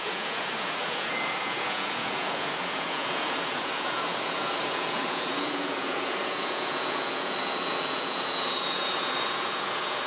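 Steady, loud hall noise with the running engine sound of a radio-controlled Mercedes Arocs 6x6 model dump truck as it drives. A deeper engine drone comes in near the end.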